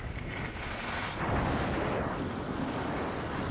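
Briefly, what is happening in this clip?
Wind buffeting the camera's microphone, with skis scraping and hissing over groomed snow on a downhill run. The rumble and hiss rise and fall in waves.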